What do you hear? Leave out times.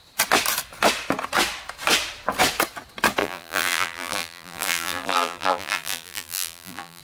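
Machete and knife blades cutting, shaving and splitting bamboo: a long run of short, sharp cuts and scrapes, irregular and often in quick flurries.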